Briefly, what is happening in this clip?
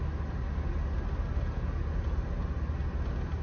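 Amtrak passenger train running, heard from inside the coach as a steady low rumble with an even wash of rolling noise.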